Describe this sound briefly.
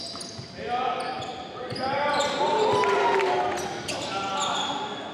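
Live basketball game sounds in a large echoing gym: players and coaches calling out over a ball bouncing on the hardwood floor.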